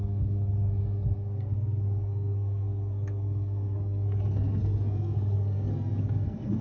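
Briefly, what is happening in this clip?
GE Profile top-load washing machine running with a load of towels.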